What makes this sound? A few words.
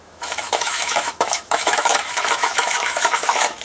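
stirring utensil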